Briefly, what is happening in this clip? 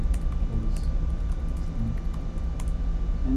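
Office ambience: computer keyboard typing and scattered clicks over a steady background hum.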